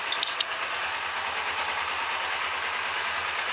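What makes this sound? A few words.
motorcycle engine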